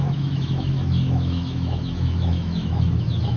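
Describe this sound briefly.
Chickens clucking around a pig pen while pigs eat pellet feed at the trough.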